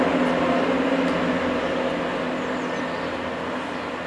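Class 166 Turbo diesel multiple unit pulling away, its engines giving a steady low drone with a hum that fades steadily as the train moves off.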